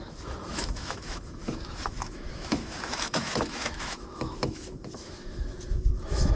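White PVC drain pipe and elbow fittings pushed and twisted together by hand, dry-fitted without glue: a string of short plastic scrapes and clicks, with heavier bumps and rustling near the end.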